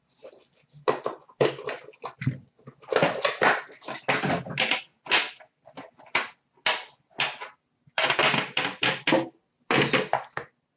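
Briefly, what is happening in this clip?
Upper Deck The Cup metal card tin being handled and opened: an irregular run of short clicks, taps and knocks as the metal lid is lifted and the card box inside is slid out, with brief pauses.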